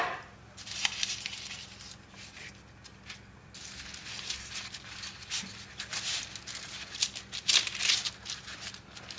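Two sharp knocks just after the start, then on-and-off crinkling and rustling from thin börek dough sheets being handled and folded on the work surface.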